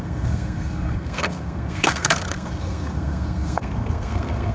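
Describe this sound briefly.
Skateboard on rough asphalt: wheels rolling and the wooden board clacking sharply several times as tricks are popped and landed.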